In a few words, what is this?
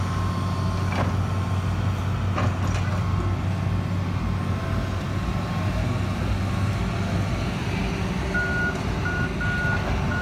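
construction machinery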